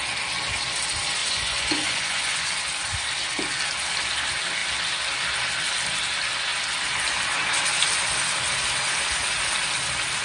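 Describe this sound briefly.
Marinated chicken pieces sizzling steadily in hot butter and oil in a stainless steel frying pan.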